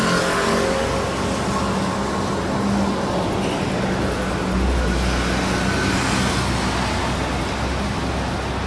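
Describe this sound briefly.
Steady background noise and hum.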